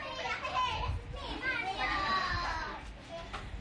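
Children's voices in the background, high and gliding up and down as they play and call out.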